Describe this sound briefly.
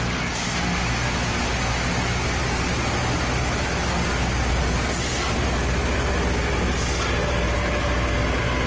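Loram rail grinder working close by: its rotating grinding stones run on the rail with a steady, harsh grinding noise over the low drone of its diesel engines.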